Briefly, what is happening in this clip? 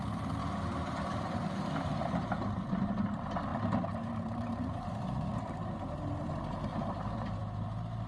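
New Holland C232 compact track loader's diesel engine running.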